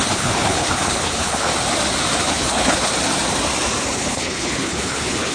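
White water of a small mountain waterfall cascading over rocks into a stream: a steady rush, a little softer in the highs for the last second or so.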